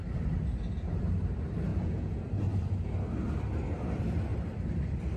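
Freight train cars (boxcars, a centerbeam flatcar and tank cars) rolling past on the rails, their wheels making a steady low rumble.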